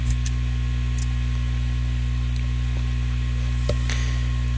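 Steady electrical mains hum on the recording, with a couple of faint clicks about four seconds in.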